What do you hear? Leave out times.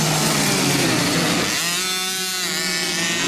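Small two-stroke youth motocross bike engines revving, several at once, their pitch rising and falling again and again as the riders open and close the throttle and shift.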